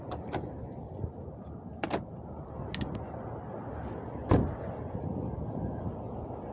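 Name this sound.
microphone noise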